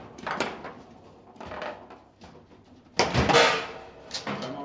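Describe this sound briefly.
A table football (foosball) rally.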